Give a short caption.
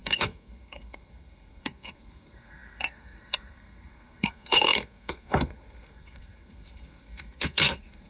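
Irregular light clicks, taps and small clatters of hobby tools and small plastic model parts being handled on a workbench.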